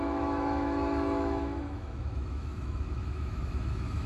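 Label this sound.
train horn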